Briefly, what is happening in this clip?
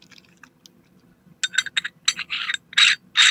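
Survival knife and its small kit being handled: a quick run of sharp metallic clinks and short scrapes.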